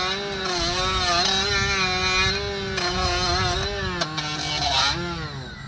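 Cordless Milwaukee FUEL rotary tool spinning an abrasive disc against a rusty brake caliper bracket to clean off corrosion. Its motor whine wavers and sags in pitch as the disc is pressed onto the metal, then drops about four seconds in and stops just before the end.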